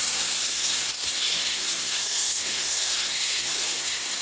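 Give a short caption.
High-speed dental handpiece with a carbide bur cutting depth grooves into a plastic typodont molar: a high-pitched whine over a hiss, dipping in pitch now and then as the bur bears on the tooth.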